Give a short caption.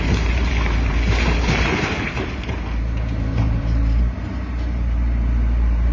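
Excavator's diesel engine running steadily while its demolition multiprocessor pulls down a building, with two spells of crashing, crumbling masonry and debris.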